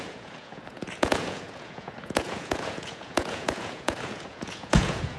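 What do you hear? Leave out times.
Consumer aerial fireworks firing and bursting overhead.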